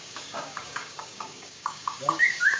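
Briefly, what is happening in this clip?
African grey parrot whistling and clicking.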